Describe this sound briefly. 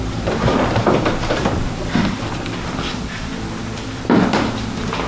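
People moving about on a hard floor with soft scattered knocks.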